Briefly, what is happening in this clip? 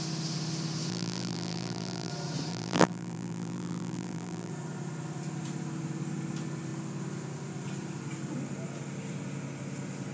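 Automatic tunnel car wash heard from inside the car: cloth strip curtains sweeping over the foam-covered body, with steady hiss and machinery hum.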